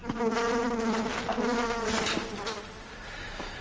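A steady, pitched buzz that holds for about two seconds and then fades out.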